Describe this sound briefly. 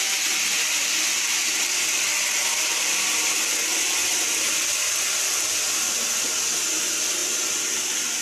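N-gauge model train running on plastic elevated track.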